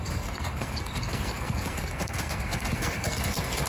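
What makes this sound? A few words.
horse hooves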